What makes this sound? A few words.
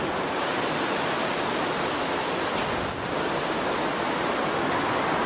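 water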